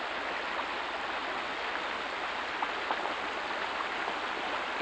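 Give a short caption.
A mountain creek rushing steadily over a rocky bed.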